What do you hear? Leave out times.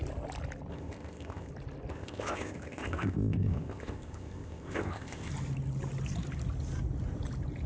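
Boat out on the river: water noise under a steady low hum.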